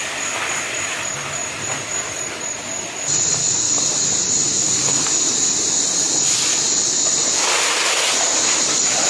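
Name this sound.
insects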